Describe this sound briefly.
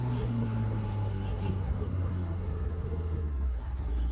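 Kawasaki ZX-10R inline-four engine pulling away.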